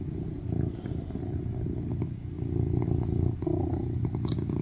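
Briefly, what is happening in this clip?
Tuxedo cat purring loudly and steadily.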